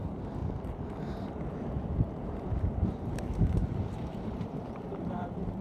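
Wind buffeting the phone's microphone: a steady low rumble with uneven swells, over the rolling of skate wheels on an asphalt path.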